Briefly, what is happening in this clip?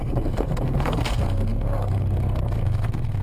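A car crashing, heard from inside the cabin: jolts and knocks, with people's voices crying out and the engine still running.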